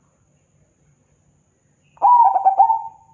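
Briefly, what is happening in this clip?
Zebra dove (perkutut) cooing.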